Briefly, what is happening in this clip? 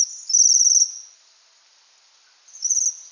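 Bohemian waxwings calling: short, high, thin calls repeated at irregular intervals, some bunched and overlapping, over a faint steady hiss.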